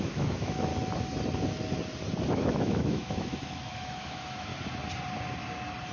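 Arriva SA133 two-section diesel railbus rolling slowly past, with its diesel engine and wheels making a low rumble and a steady whine above it. The rumble grows louder for a moment about two and a half seconds in.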